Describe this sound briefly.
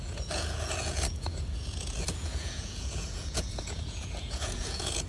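A knife blade shaving thin curls down a green stick to make a feather stick: repeated short scraping strokes of steel on wood.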